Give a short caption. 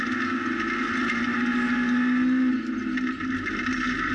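Rally car engine running at high revs, heard from inside the cabin, with tyre and gravel noise from the road.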